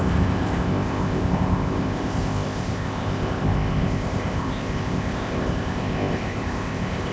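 Steady low rumble and a constant hum from a Shinkansen platform with a bullet train standing at it, growing slightly louder toward the end.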